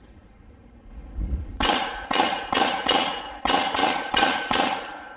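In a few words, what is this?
pistol gunfire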